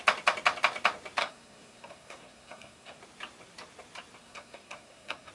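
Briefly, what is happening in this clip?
Commodore 64 keyboard keys being pressed one after another, a sharp click with each stroke, as the freshly cleaned keyboard is tested key by key.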